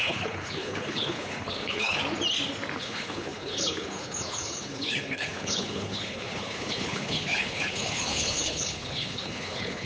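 Small songbirds chirping, short high calls scattered throughout, some in quick runs of repeated notes, over steady outdoor background noise.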